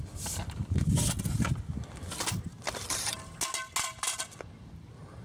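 Handling noise from a fishing rod and reel: a quick run of sharp clicks and knocks, with a few short squeaks among them near the end.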